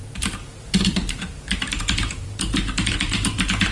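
Computer keyboard typing: quick, irregular keystrokes in short runs with brief pauses between them.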